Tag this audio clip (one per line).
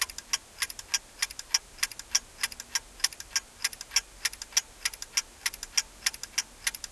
clock
tick
ticking